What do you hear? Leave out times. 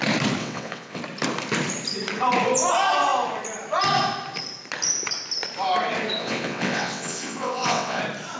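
Basketball bouncing and thudding on a hardwood gym floor during a pickup game, with players' voices and shouts in the large, echoing hall.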